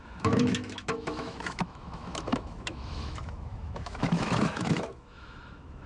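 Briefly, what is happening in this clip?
Gloved hands rummaging through curbside junk.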